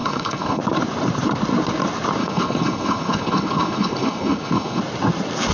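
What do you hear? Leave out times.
Small irregular clicks and taps of metal parts being handled and fitted as the two halves of a Powerglide automatic transmission's valve body are lined up and a bolt is started by hand.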